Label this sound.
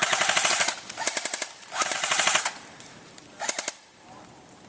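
airsoft gun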